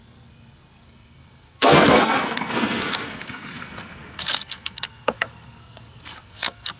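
Howa 1500 bolt-action rifle in 6.5 Creedmoor firing one shot about one and a half seconds in, the report dying away over a second or two. Then two runs of sharp metallic clicks as the bolt is worked to eject the spent case and chamber the next round.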